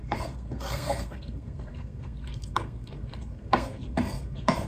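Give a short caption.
Close-up chewing with crunches, mixed with wooden spoon and fork scraping and tapping crumbs across a wooden cutting board; irregular short clicks and scrapes throughout.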